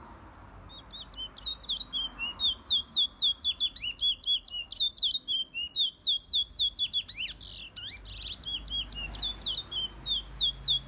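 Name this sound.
songbird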